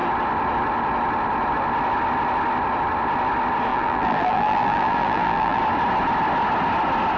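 Radio-controlled model tank running, heard loud and close from on board: a steady mechanical drone with a strong mid-pitched hum. About four and a half seconds in it grows a little louder and brighter, with a brief rising tone, as the tank starts to turn.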